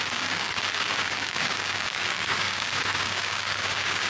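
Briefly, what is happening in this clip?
Steady rain falling, a continuous hiss flecked with the fine ticks of individual drops.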